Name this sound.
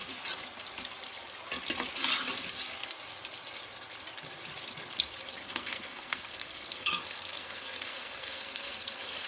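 stirring pot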